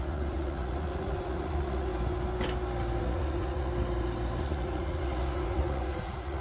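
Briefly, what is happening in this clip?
Heavy diesel machinery of an excavator and dump truck running steadily: a deep rumble with a held mid-pitched hum, and a few faint clicks.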